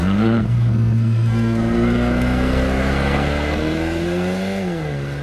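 Mercedes-Benz A250's turbocharged four-cylinder engine, running through an Fi Exhaust valved cat-back exhaust, accelerating hard: the pitch climbs steadily, then drops about four and a half seconds in at an upshift, and the sound fades as the car pulls away.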